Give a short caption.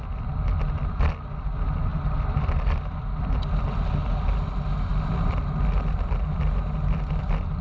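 Wind rushing and buffeting over a bike-mounted camera's microphone on a fast road-bicycle descent. It is a steady loud low rumble mixed with tyre-on-asphalt noise, and frequent small knocks from bumps in the road.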